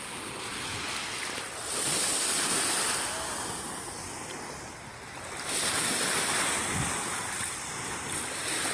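Small Lake Michigan waves washing in at the shoreline, the rush of surf swelling three times, about four seconds apart.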